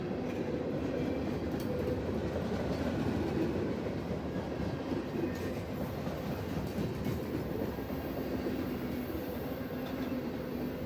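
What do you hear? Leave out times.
CSX freight train rolling past at a steady speed, its wheels clattering on the rails, with a faint steady whine running under the noise.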